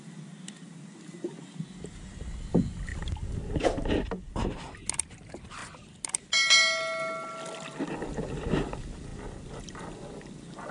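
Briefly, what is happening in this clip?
Water sounds around a small fishing boat, with scattered knocks and clicks of handling.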